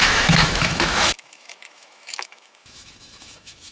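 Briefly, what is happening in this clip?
Small scraping and handling noises as a screwdriver works the cover plate of a wall outlet.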